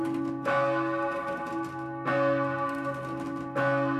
Montée Notre Dame du Château, Allauch, France - appel à loffice de 9h00
la cloche appelle les fidèles pour la messe de 9h00
the bell calls the faithful for the Mass of 9:00